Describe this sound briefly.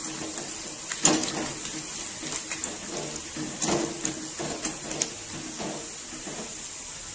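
Chana dal vada pieces deep-frying in hot oil in a kadai, a steady sizzle.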